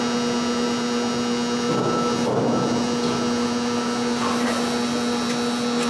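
Steady electrical mains hum, a low even drone with a higher buzz above it, with a couple of faint knocks about one and a half to two and a half seconds in.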